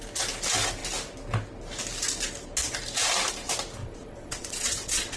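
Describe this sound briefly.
Foil wrappers of baseball card packs crinkling and tearing open as the cards are handled.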